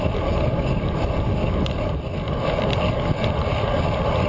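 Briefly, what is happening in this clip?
Steady wind rush and road rumble on a bicycle-mounted GoPro's microphone while riding a road bike at speed.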